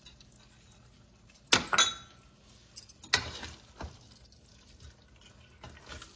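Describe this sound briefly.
A few sharp clinks and knocks of a metal spoon against the cooking pot as spice mix goes into the chicken curry, over a low steady hum.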